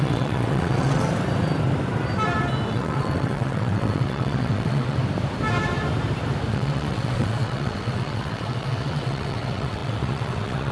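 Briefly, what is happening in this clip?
City traffic at night: a steady low rumble of engine and road noise, broken by several short horn toots from surrounding vehicles.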